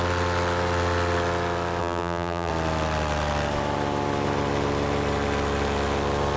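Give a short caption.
A paramotor's two-stroke engine and propeller running steadily in flight.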